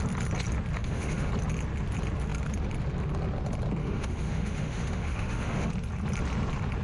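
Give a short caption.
Wind rushing over the camera microphone, a steady heavy rumble, mixed with the tyre and frame rattle of a mountain bike riding a rough dirt trail.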